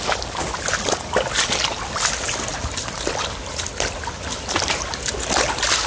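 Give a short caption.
Running water of a shallow stream trickling over a gravel bed.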